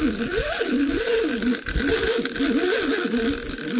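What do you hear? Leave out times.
Spinning reel being cranked under the load of a hooked fish, with wind rumbling on the microphone.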